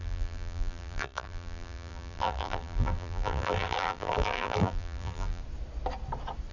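Plastic clicks and clacks from a homemade LEGO brick candy dispenser worked by hand as it dispenses a wrapped Starburst: one sharp click about a second in, then a run of clacks and knocks from about two to four and a half seconds in, and a few lighter clicks near the end.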